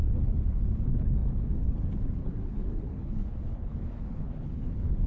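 A loud, steady deep rumble from a TV drama's soundtrack.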